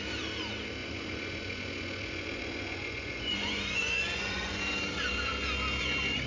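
Radio-controlled scale model Hitachi Zaxis 870 LCH excavator at work: a steady high electric whine from its motors, with the pitch gliding up and down as it swings round and moves its arm. The whine grows louder about three and a half seconds in.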